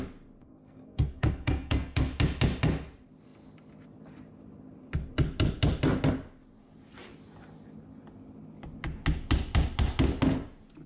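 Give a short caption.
Claw hammer tapping short plastic pipe pegs into drilled holes in a wooden board.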